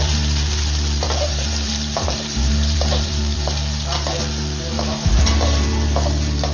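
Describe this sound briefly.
Paneer cubes sizzling in hot oil in a metal kadai.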